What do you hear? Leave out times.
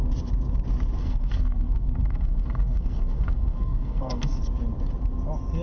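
Car driving on a paved road, heard from inside the cabin: a steady low rumble of engine and tyres, with a thin steady whine above it.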